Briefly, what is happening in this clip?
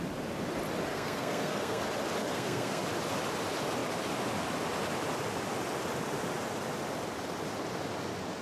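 A small river waterfall and rapids.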